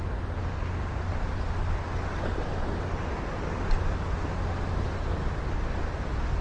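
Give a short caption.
Gusty wind rumbling on the microphone over a steady wash of traffic noise from the parkway that runs beside the shore path.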